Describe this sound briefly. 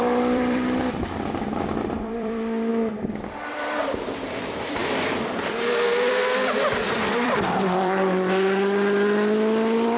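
Mitsubishi Lancer Evo IX race car's turbocharged four-cylinder engine accelerating hard. Its pitch climbs through each gear and drops sharply at each upshift, several times over.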